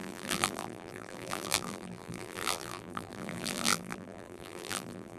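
A hand swishing and squeezing fresh miki noodles in a basin of soaking water, washing them. It gives faint, soft splashes and squelches about a second apart.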